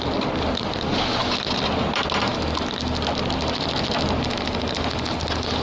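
Ride noise inside a Poma detachable 8-seat gondola cabin moving along the cable: a steady low hum under light, irregular ticking and clicks, with a sharper click about two seconds in.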